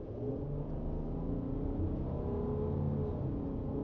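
Hydrogen-fuelled 3.5-litre twin-turbo V6 of a Toyota HiAce van pulling under heavy throttle, heard from inside the cab. The smooth engine note builds about half a second in and climbs gradually as the van speeds up.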